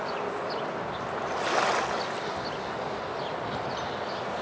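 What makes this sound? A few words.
waves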